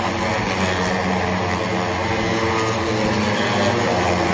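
Superbike racing motorcycles running at speed on the track, heard as a steady, continuous engine drone.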